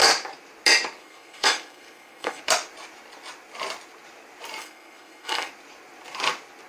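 Manual can opener being cranked around a can of sweet corn: a sharp click with each turn, a little under one a second, loudest over the first three turns and fainter after.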